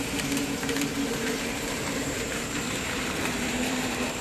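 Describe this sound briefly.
Small electric motors and wheels of N scale model trams running on the layout's track, a steady mechanical whirr and rattle.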